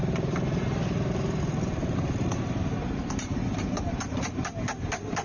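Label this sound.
egg beating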